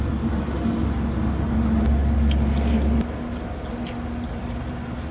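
Low, steady rumble of a motor vehicle running, with a faint steady hum above it. It drops suddenly to a quieter level a little over three seconds in.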